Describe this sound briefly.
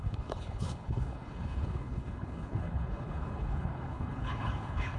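A steady low hum inside a parked car's cabin.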